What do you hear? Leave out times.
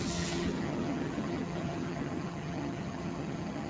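Two coupled CC 206 diesel-electric locomotives passing at low speed: a steady diesel engine rumble with wheels on the rails, easing slowly.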